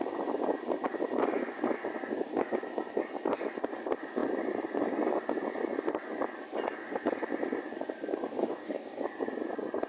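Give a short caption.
Motorcycle on the move, heard from the bike: engine noise mixed with wind rushing and buffeting over the phone's microphone.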